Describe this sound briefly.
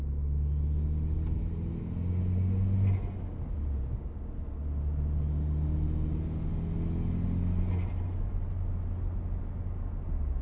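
Turbocharged four-cylinder engine of a Smart Forfour Brabus with an open cold-air intake, heard from inside the cabin.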